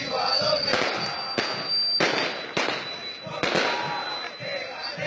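A marching crowd of football supporters chanting, broken by about five sharp firecracker bangs spaced roughly half a second to a second apart between a second and a half and three and a half seconds in.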